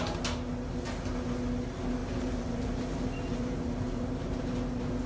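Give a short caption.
A pole-and-line tuna fishing boat's engines and machinery run with a steady, loud low drone, alongside sea and wind noise.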